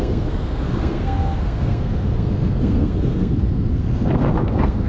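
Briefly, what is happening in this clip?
Steady wind rushing over the microphone of a paraglider pilot in flight.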